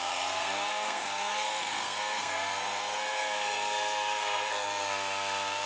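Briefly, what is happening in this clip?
Stihl chainsaw running at high revs while rip-cutting a trembesi (rain tree) log lengthwise.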